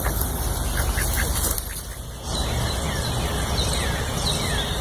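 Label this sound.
duck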